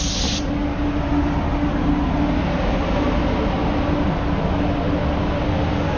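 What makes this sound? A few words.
spray gun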